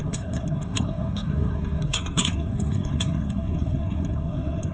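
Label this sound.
metal parts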